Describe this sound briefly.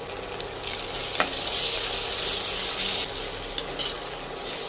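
Onions and ginger garlic paste sizzling in hot oil in an aluminium pressure cooker while a steel spoon stirs them.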